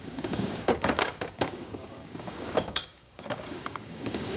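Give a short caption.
Skateboard riding a wooden backyard mini ramp: a continuous rolling rumble of the wheels on the ramp surface, broken by repeated sharp clacks and knocks of the board and trucks against the deck and coping.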